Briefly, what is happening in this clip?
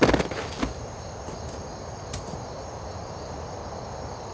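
Crickets chirping steadily, a thin high trill under a low even hiss.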